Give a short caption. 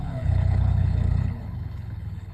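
John Deere 5055E tractor's diesel engine running, loud and steady.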